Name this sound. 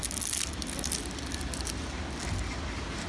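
knife cutting pastry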